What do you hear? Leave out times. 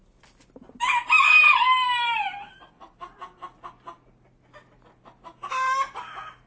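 Rooster clucking in quick runs of notes.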